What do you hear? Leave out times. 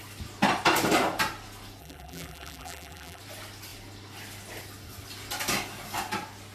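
Metal spoon scraping through firm chocolate ice cream and knocking against the sides of a paper pint tub, in a few short bouts over a steady low hum.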